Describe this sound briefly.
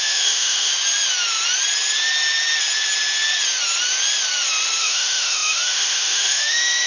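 Homemade waterjet-powered chainsaw: a 60,000 PSI water jet spins the chain's drive shaft with a high whine over the steady hiss of the jet.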